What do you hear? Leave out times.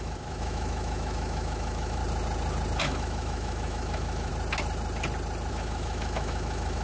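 Gehl skid steer engine idling steadily, with a few sharp metal clicks over it.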